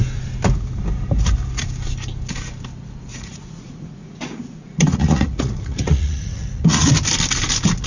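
Items being taken out of an open refrigerator: clinks, knocks and scraping of plastic containers and rustling packaging over a steady low hum, the handling loudest about four and a half seconds in and again near the end.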